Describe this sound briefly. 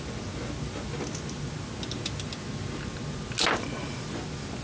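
Clicks and knocks from handling a cut extension cord as its split jacket is pulled open to expose the wires.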